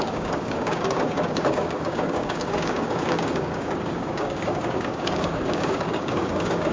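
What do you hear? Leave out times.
Heavy thunderstorm downpour beating on a window pane and sill: a steady hiss of rain dotted with many sharp drop impacts.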